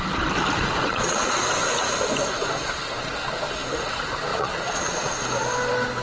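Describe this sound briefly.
Steady, muffled water noise picked up by an underwater camera, with a few faint clicks.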